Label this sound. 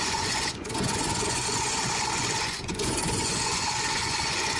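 power tool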